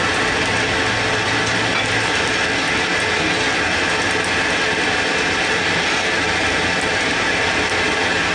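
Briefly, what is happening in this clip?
Coke and charcoal fire in a brake drum forge burning with a steady hiss and scattered faint crackles.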